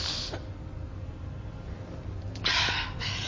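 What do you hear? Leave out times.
A crying woman sniffing and drawing tearful breaths.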